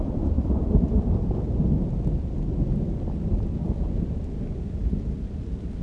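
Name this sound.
rumble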